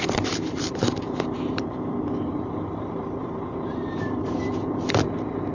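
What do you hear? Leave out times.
Construction site sound: a steady low hum with irregular sharp knocks of hammering, a few of them loud, over birds chirping.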